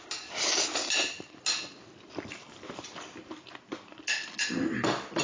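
Noodles being slurped in several short sucks, mixed with metal forks and chopsticks clinking and scraping against ceramic plates.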